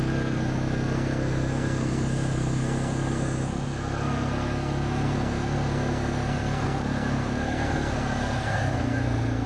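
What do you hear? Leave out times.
ATV engine running steadily at trail-riding speed, heard from on board.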